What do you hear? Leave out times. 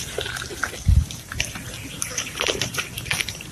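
Anahaw fan-palm leaf rustling and crackling as it is handled.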